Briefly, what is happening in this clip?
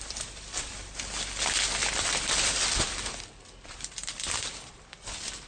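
Footsteps crunching and rustling through dry fallen bamboo leaves, irregular and scratchy.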